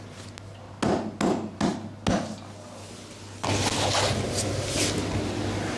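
Four sharp thumps about half a second apart, followed from about three and a half seconds in by soft rustling of fabric.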